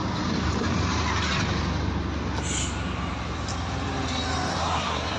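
Steady engine drone and road noise of a moving motor vehicle, heard from inside the cabin.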